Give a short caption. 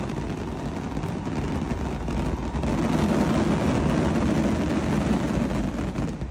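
Fireworks display at full barrage: many shells bursting so close together that they merge into one continuous rumble.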